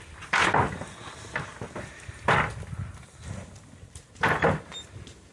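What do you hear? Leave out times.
Wooden corral fence boards being knocked as steers push past.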